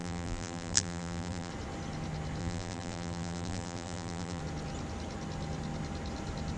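An engine running steadily at a low, pulsing hum, with one sharp click about half a second in.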